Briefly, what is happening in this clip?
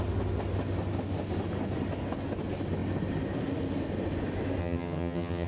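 An EMD SD70MAC diesel locomotive passing close by.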